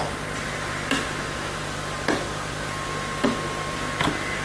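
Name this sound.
magnet balls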